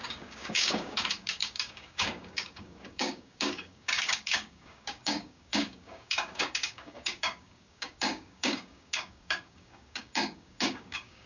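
Long click-type torque wrench tightening the carrier cap bolts on a Ford 9-inch third member: a run of sharp metallic clicks from the ratchet head, a few each second at an uneven pace.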